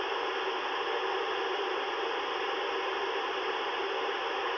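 Steady hiss of FM radio static from a Yaesu FT-991A transceiver's speaker, tuned to the International Space Station's amateur radio downlink near 437.8 MHz.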